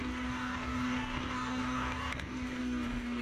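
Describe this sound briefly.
Motorcycle engine running at a steady cruising speed.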